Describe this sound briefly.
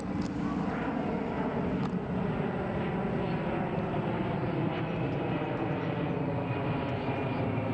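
Twin-engine jet airliner climbing out and passing overhead.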